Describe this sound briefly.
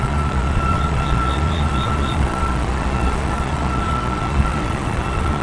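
Freight cars rolling slowly over yard track.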